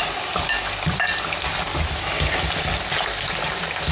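Sliced potatoes frying in a panful of oil: a steady sizzle full of small crackles and pops. A spatula moves the slices about, with a few soft knocks and one sharper click about a second in.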